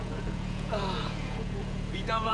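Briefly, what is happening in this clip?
BMW M4 Competition's twin-turbo inline-six idling steadily.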